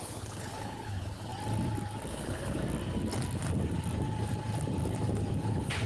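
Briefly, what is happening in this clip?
Motorcycle engine running as it rides along a rough concrete lane, its pitch dipping and picking up again several times as the throttle eases and opens. A few sharp knocks are heard along the way.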